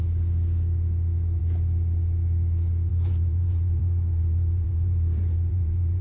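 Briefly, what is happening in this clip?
A steady low hum throughout, with faint crackles from self-adhesive vet wrap being pulled off the roll and wound around a cow's hoof.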